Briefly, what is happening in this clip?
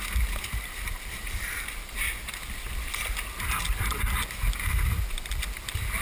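Indistinct talking from several people nearby, over repeated low thumps and rumble of wind and movement on a helmet-mounted camera's microphone.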